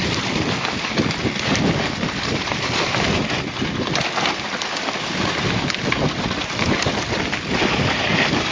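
Mountain bike descending a dirt trail at speed: wind buffeting the camera microphone over tyres rolling through dirt and dry leaves, with scattered clicks and rattles from the bike.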